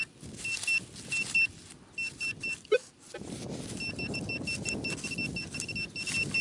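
Handheld metal-detecting pinpointer beeping in short high pips, at first in scattered bursts, then, from about halfway in, in a fast, steady run as it closes on buried metal, with grass rustling as it is pushed through.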